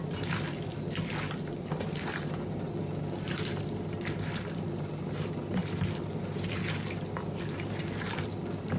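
A hand squeezing and mixing raw chicken pieces with sliced onion, tomato and sweet pepper in a bowl, working the seasoning in: irregular wet squelches and squishes. A steady low hum runs underneath.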